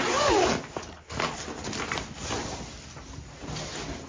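Zipper on a fabric storage bag being pulled open, a run of short stop-and-start rasps.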